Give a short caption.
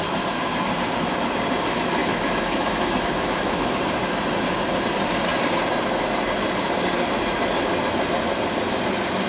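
Freight train cars rolling past.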